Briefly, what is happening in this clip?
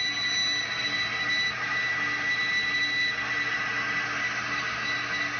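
Flow bench running, its motors drawing air through a Harley-Davidson M8 cylinder head's port during a flow test: a loud, steady rush of air with a steady high whine.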